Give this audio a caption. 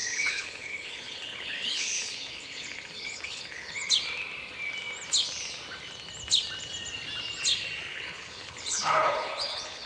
Soundscapes > Nature
Forest atmosphere 012(localization Poland)
ambience, ambient, atmosphere, birdsong, calm, environmental, European-forest, field-recording, forest, natural, nature, outdoor, Poland, rural, soundscape, wild